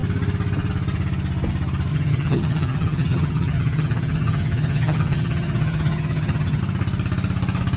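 A small engine idling steadily, a low, even note with a fast pulse.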